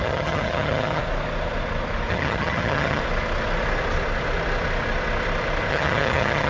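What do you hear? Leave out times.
Large diesel truck engine idling steadily.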